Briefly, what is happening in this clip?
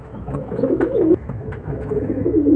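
Domestic pigeons cooing.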